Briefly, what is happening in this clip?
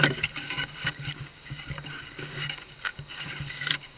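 Rubbing, scraping and small knocks of a camera against clothing as the wearer walks.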